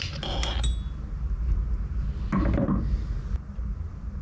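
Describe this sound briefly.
Metal transmission parts clicking and clinking against the Tuff Torq K46 transaxle case as they are worked into place by hand.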